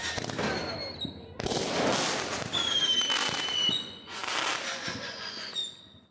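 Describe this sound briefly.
Aerial fireworks going off in rapid volleys of bursts and crackle, with a few falling whistles.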